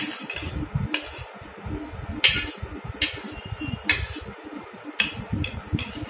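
Metal spoon clinking and scraping against a ceramic plate while scooping up flattened-rice pilau, about seven sharp clinks roughly a second apart. Soft chewing sounds run underneath.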